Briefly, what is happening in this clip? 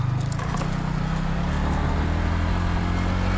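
Yamaha MT-15's single-cylinder engine running while the motorcycle is ridden, heard from the rider's seat.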